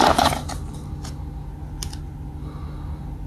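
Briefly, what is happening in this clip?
Rustling, scraping and clicking of a cardboard smartphone box and its packaging being handled as it is opened and the charger and cable are taken out, in several short bursts with pauses between.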